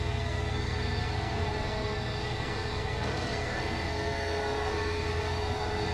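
A workshop machine running with a steady hum and a whine of several constant tones; a light knock near the end.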